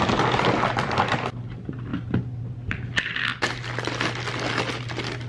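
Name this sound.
paper bag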